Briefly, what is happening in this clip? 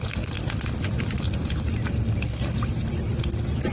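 Water from a garden hose splattering onto a wet concrete driveway: a steady patter of small splashes.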